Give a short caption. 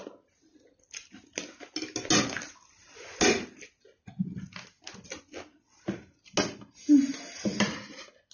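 Close-miked eating sounds from a mukbang of spicy instant noodles and chatpate: wet slurps and chewing in short irregular bursts, with a few sharp clinks of forks and spoons on ceramic plates.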